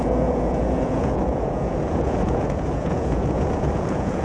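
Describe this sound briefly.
Folk-race car engines running hard on a wet gravel track, heard from the car's roof with wind and tyre noise.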